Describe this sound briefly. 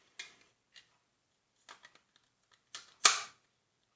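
Hard plastic handling clicks and snaps as a FuriBee action camera is fitted into its clear plastic waterproof housing.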